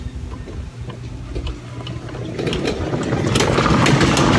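Golf cart running with a steady mechanical rattle that grows louder in the second half, with a few sharp clicks near the end.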